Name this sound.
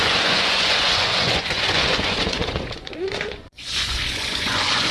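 pouring rice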